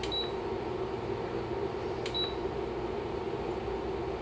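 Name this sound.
induction cooktop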